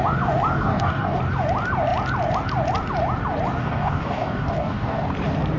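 Emergency vehicle siren in fast yelp mode: a rapid up-and-down wail, about four sweeps a second, fading near the end.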